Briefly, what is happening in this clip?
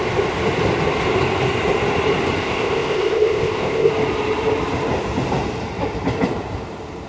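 Keisei 3400 series electric train pulling away from a station platform.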